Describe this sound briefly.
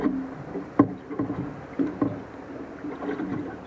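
Water slapping and knocking against the hull of a small boat at rest, several sharp slaps over a steady low hum.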